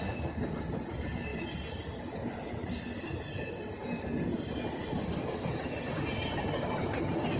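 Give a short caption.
Freight train of loaded flatcars rolling past close by, steel wheels clattering over the rail joints.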